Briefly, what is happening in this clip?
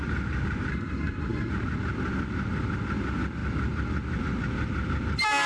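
GE C30-7 diesel locomotives' V16 engines rumbling steadily as the lashup passes close by. The lead unit sounds its air horn in four blasts, the third short and the last the longest: the long-long-short-long level-crossing signal.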